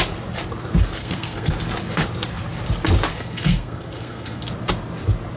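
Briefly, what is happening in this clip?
Hands squeezing and kneading a mass of slime packed with tiny foam beads (floam), giving rapid crackling clicks.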